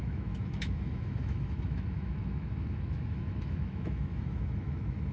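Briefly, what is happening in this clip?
Steady low rumble of airport and aircraft machinery heard from behind a window, unchanging throughout.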